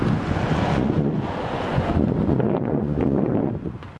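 Wind buffeting the microphone: a gusty low rumble with hiss above it, cutting off suddenly just before the end.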